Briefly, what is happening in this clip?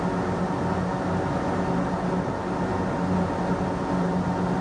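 A steady engine drone: a deep hum with a higher whine over it. It holds unchanged throughout, with no revving.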